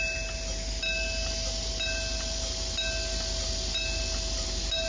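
Railroad level-crossing warning bell striking about once a second, each metallic ding ringing on into the next: the crossing alarm is active, signalling that a train is approaching.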